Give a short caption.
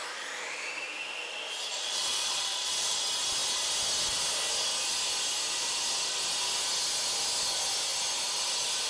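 Evolution electric concrete saw starting up and cutting dry through an old concrete slab, a steady loud grinding whine of the abrasive blade in concrete.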